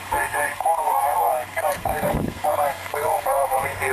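A man's voice received on single sideband from a distant amateur station, coming through the small speaker of the homebrew 'Knobless Wonder' 7 MHz SSB transceiver, thin and narrow-band as SSB voice is. A short low rumble comes about two seconds in.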